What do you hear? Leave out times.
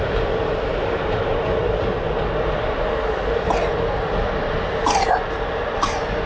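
Steady hum of an electric train locomotive standing in the station.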